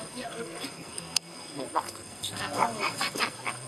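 A baby macaque squealing in a string of short cries that rise and fall, busiest in the second half, while an adult macaque grabs and pulls it. A single sharp click about one and a half seconds in.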